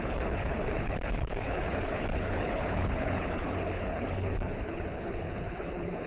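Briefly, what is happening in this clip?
Steady, loud rush of riding noise from a bicycle in city traffic: passing cars and road noise, including inside a road tunnel, mixed with wind on the handlebar camera's microphone.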